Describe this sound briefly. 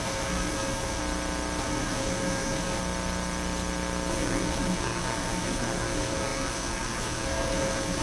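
Steady electrical mains hum with a faint hiss, unchanging throughout: the background noise of a soundless archival film transfer.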